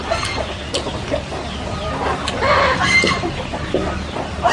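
Chickens clucking, with a few short calls about two and a half seconds in and another near the end.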